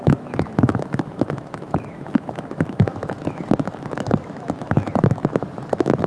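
Heavy rain falling on a flooded street: a steady hiss of rain on standing water, with many close, irregular sharp ticks of large drops.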